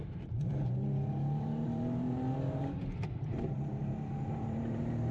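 Infiniti G37 sedan's 3.7-litre V6 pulling under acceleration, its pitch rising for about two seconds, then dropping at a gear change about three seconds in before it pulls on again in the next gear.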